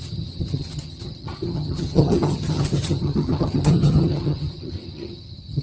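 Russian Blue kittens scuffling and pouncing on a nubby mat while batting a feather toy: irregular soft thumps and rustles of paws and toy, busiest from about one and a half to three and a half seconds in.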